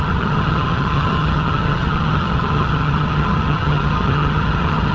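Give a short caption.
Small motorboat under way on calm water: its engine drones at a steady cruising speed, mixed with rushing wind and water.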